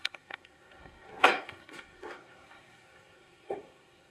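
Hard plastic knocks and clacks from a toddler handling a plastic ride-on toy fire truck, its hinged seat lid among them: a few light clicks, one loud clack about one and a half seconds in, and smaller knocks after two seconds and near the end.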